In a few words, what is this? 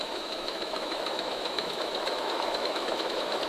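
model steam locomotive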